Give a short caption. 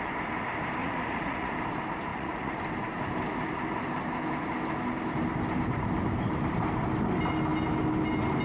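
Diesel locomotive approaching slowly, its engine growing louder.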